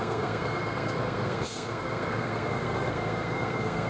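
466-cubic-inch Hot Farm class pulling tractor's diesel engine running steadily at the end of a pull, with a steady high whine over the engine note.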